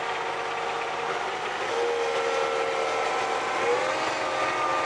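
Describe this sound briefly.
John Deere 1026R compact tractor working its front-mounted 47-inch snowblower through snow, heard from inside the cab: a steady mechanical whine that shifts in pitch a few times as it works.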